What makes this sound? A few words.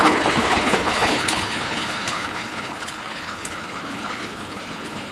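locomotive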